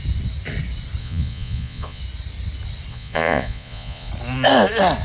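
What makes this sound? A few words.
human voice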